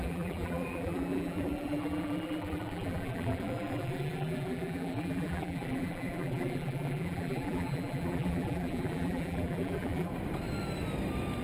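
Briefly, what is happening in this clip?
Onboard sound of a Lotus Esprit V8 race car's V8 engine at racing speed, its pitch climbing again and again under acceleration and dropping at each gear change. Heard from inside the cockpit, with steady wind and tyre noise underneath.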